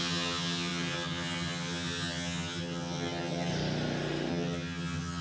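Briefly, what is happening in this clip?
Motor vehicle engine idling steadily.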